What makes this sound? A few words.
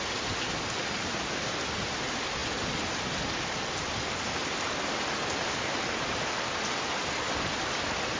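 rain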